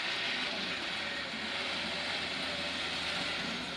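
Mitsubishi Canter light truck's diesel engine running hard at high revs under heavy load as the loaded truck climbs out of a muddy dip. The sound is loud and steady throughout.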